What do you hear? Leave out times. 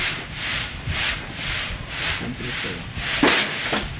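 Handsaw cutting through a piece of lumber.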